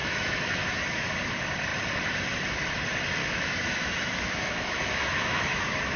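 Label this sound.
excavator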